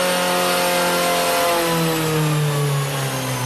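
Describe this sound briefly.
1990 Ford Ranger's 2.3-litre four-cylinder engine in a wide-open-throttle chassis-dyno pull.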